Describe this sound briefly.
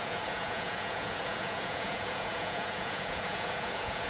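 Henry canister vacuum cleaner running with a steady, even whoosh of its suction motor.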